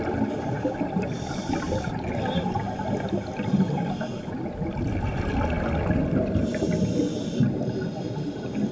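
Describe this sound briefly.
Scuba diving breathing heard underwater: a muffled, steady bubbling and rumble.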